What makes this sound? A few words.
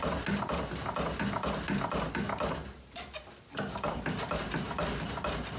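bat roller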